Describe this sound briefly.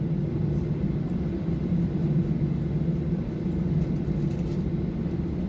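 Cabin noise inside a Boeing 737-800 airliner: the steady low rumble of its CFM56 turbofan engines, holding level without rising or falling.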